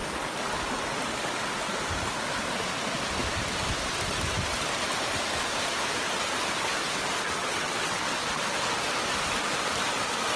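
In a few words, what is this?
stream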